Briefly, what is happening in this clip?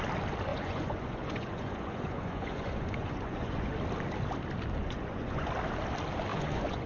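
Mediterranean surf.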